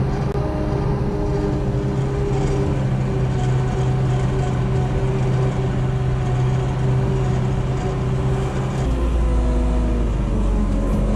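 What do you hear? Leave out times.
Manitou 733-115 telehandler's diesel engine running, heard from inside its cab while it drives with a loaded bag on the forks.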